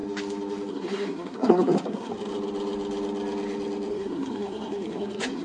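Electric stand fan's motor humming steadily, with a short clattering knock about one and a half seconds in and a few faint crackles from the burning twigs.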